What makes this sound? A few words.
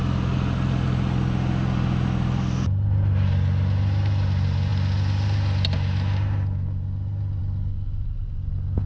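car engine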